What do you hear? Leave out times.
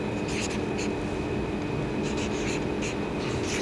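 Marker pen writing on a card held up in the hand: short, faint strokes in irregular clusters with pauses between letters, over a faint steady hum.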